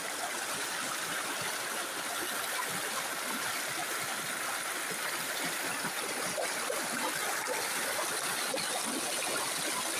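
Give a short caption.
Stream water rushing and splashing over rocks in small cascades: a steady rush with small splashes, swelling slightly now and then.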